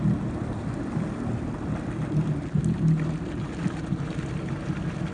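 Jet ski engine running at low speed as it takes up the slack in the tow rope, a steady low hum.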